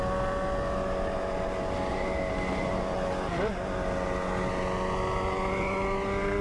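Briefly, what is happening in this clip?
Motorcycle engine heard from the rider's seat while riding.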